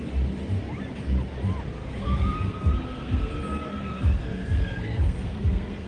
Volkspark Hasenheide, Berlin, Deutschland - Volkspark Hasenheide, Berlin - Maifest (fun fair) ambience
Volkspark Hasenheide, Berlin - Maifest (fun fair) ambience. [I used the Hi-MD recorder Sony MZ-NH900 with external microphone Beyerdynamic MCE 82]
Berlin, Germany, 20 May 2012